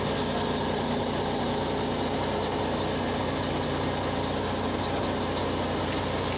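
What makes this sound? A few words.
crane engine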